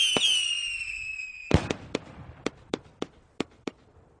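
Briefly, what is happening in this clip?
A 225-shot 1.3G firework cake (Waynes World 'Flower Exhibition') firing in phases. It opens with a rapid run of bangs.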